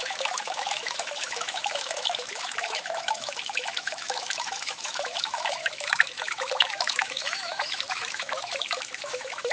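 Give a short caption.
Small paddle water wheels turning in a pond, splashing and trickling water steadily, with many fine quick clicks through it.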